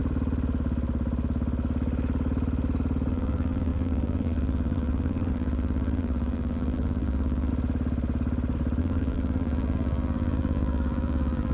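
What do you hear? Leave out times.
Honda XR650R dirt bike's big single-cylinder four-stroke engine running steadily at idle, with an even, unchanging note.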